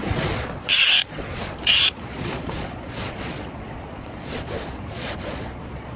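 Fly reel's clicking drag buzzing in two short, loud bursts about a second apart as line is pulled off it, followed by a run of softer rasping pulls.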